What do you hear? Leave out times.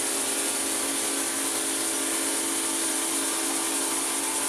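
Swing-arm marble polishing machine running, its rotating abrasive head grinding across a marble slab as it is pushed over the surface.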